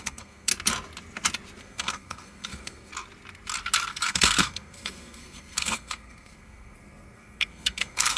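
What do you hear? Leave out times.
Hard plastic twisty-puzzle pieces clicking and clattering as they are handled and fitted together by hand. The clicks come irregularly.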